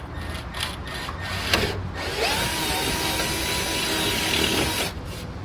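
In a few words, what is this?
drill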